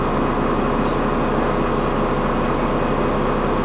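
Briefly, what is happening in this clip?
City bus running, heard from inside the cabin: a steady engine and running drone with whining tones.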